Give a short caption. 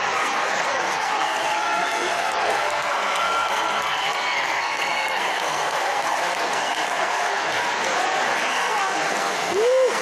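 Large theatre audience applauding steadily in a standing ovation for a singer.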